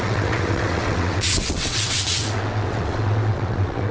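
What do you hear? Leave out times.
Ghost-train ride car rolling along its track in the dark: a steady low rumble with rattling from the wheels and track.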